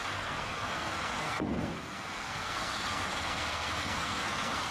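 Steady hissing spray of Diwali fireworks, with a single firecracker bang about one and a half seconds in.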